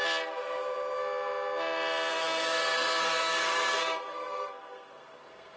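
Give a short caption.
Air horn of a BC Rail GF6C electric locomotive sounding one long, loud chord of several notes as the train approaches, swelling and easing in strength.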